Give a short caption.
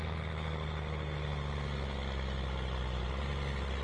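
Fendt 824 Favorit tractor's diesel engine running flat out while pulling a weight-transfer sled.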